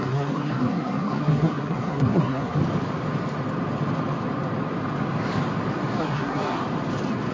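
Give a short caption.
Steady road noise inside a moving car: engine and tyres humming.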